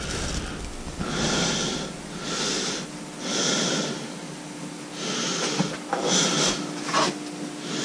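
A person breathing heavily close to the microphone, about one breath a second, with a couple of light knocks between breaths and a faint steady hum coming in about three seconds in.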